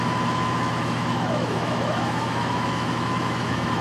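Emergency-vehicle siren, faint over outdoor background noise: a steady high tone that sweeps down in pitch and back up about halfway through, and starts to dip again near the end.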